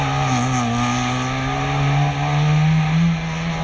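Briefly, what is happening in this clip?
Trabant's small two-stroke engine racing through a slalom, revs rising and dropping again and again as the car brakes and accelerates between the tyre markers, with a buzzy, chainsaw-like note.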